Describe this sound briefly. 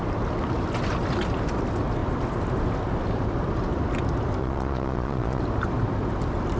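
Steady rush of river water flowing out below a dam spillway, with a few faint clicks.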